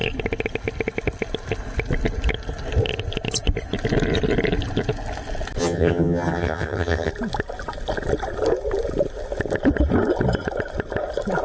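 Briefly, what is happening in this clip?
Muffled underwater noise around a submerged camera: water moving and bubbling, with low muffled tones and scattered small clicks and crackles.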